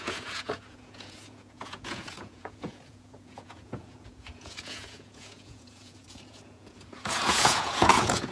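Sheets of cut paper and card being handled and slid across a table, with small rustles and ticks, and a longer, louder rustle of paper near the end.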